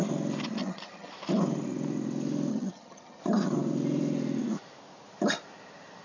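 A dog growling at a greyhound: three long low growls, each with a sharp start, then two short barks near the end.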